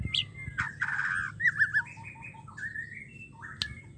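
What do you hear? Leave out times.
Female white-rumped shama (murai batu) calling in repeated bursts of quick, harsh chattering and trilling notes, the phrases broken by short pauses, with a few sharp clicks among them.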